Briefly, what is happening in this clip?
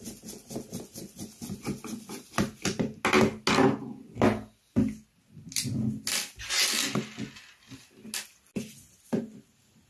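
Screwdriver prying at the plastic latches of a Wahl cordless hair clipper's housing: irregular plastic clicks, scrapes and creaks.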